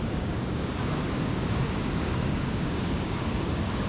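Ocean surf breaking and washing up the beach, a steady rushing noise, with wind buffeting the microphone as a low rumble.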